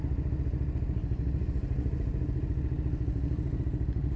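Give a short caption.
Motorcycle engine running steadily, its even pulses filling the low end with little else above.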